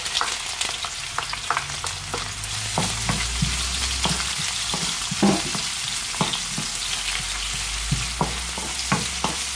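Freshly added chopped onions sizzling steadily in hot olive oil in a wok, with a wooden spatula knocking and scraping against the pan every so often as they are stirred: the start of a sauté.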